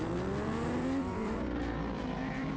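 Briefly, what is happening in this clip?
Sport motorcycle engines revving on a race start grid. First a single engine, the Honda CBR1000 Fireblade's inline-four, blips the throttle in quick repeated revs.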